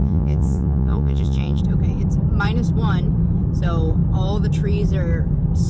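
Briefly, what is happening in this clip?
Steady low road and engine rumble inside the cabin of a moving car, with voices talking over it.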